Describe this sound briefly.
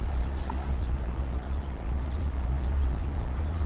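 Soviet ER1 electric multiple unit running on the track, a steady low rumble that fills out and grows as the train draws nearer.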